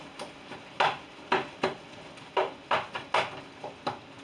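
Cookware knocking on the stovetop during frying: about eight sharp, irregular clacks, like a spatula hitting a frying pan.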